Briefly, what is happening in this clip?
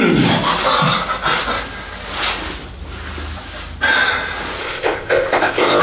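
A person's breathy, panting vocal noises.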